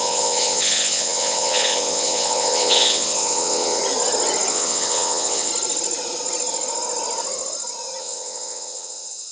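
Steady chorus of insects chirping, with a few short bird calls over it, fading out over the last few seconds; a quick repeated chirp comes in near the end.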